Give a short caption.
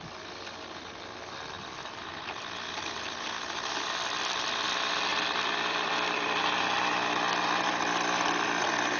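Sig Kadet LT-40 model airplane engine idling as the plane taxis closer, growing steadily louder.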